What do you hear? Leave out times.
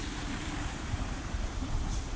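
Wind buffeting the microphone of a moving camera: a loud, steady rushing rumble, deepest in the low end, with a hiss above it.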